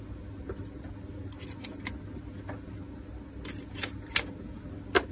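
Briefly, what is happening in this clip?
Small steel planetary gears and a metal pick and tweezers clicking and clinking as the gears are lifted out of a cordless drill's gearbox and set down: scattered single clicks with a few quick clusters, over a faint steady hum.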